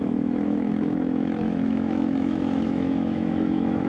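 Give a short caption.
City road traffic: a motor vehicle engine drones steadily close by over the continuous noise of passing cars and motorcycles.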